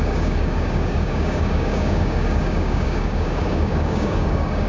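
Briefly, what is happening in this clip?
Steady low rumble inside a car's cabin, strongest in the deep bass, with no clear rhythm or rise and fall.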